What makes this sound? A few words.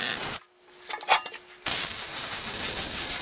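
welding arc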